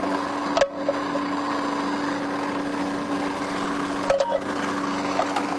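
Magimix food processor motor running steadily as red cabbage is pushed through its slicing disc and shredded. Two sharp knocks come about half a second in and again near the end.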